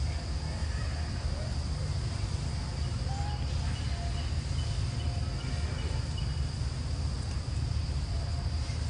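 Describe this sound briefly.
Insects trilling in one steady high tone, over a steady low rumble.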